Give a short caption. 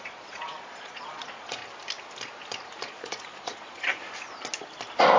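Brown bear sucking milk from a baby bottle, a run of wet clicks and smacks from its mouth.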